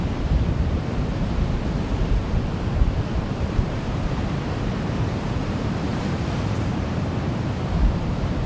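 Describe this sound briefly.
Ocean surf breaking and washing up a beach.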